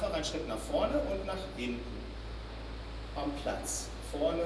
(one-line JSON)
{"title": "essen, old synagogue, installation", "date": "2011-06-08 22:59:00", "description": "On the first floor of the synagogue you can find a video installation that shows and describes traditional dances - her the sound of a speaker describing the movements that you can follow while watching.\nProjekt - Stadtklang//: Hörorte - topographic field recordings and social ambiences", "latitude": "51.46", "longitude": "7.02", "altitude": "76", "timezone": "Europe/Berlin"}